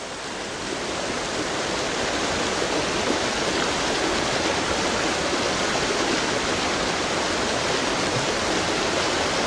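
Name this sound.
stream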